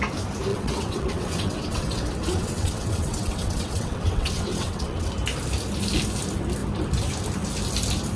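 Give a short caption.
Bathroom tap running and water splashing as a person rinses their face with cupped hands.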